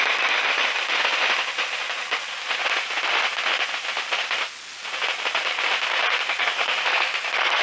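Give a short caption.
Crackling, hissing noise on the biplane's headset intercom feed, thin and without any low rumble.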